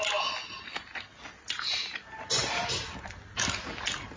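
Close-miked chewing of cooked octopus: wet mouth smacks and sharp clicks at irregular intervals.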